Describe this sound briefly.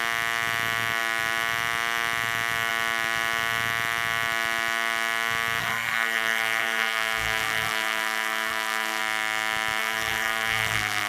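Super Hurricane 24, a 1940s 0.24 cu in two-stroke spark-ignition model engine, running flat out on a 10x6 propeller with a steady high-pitched buzz.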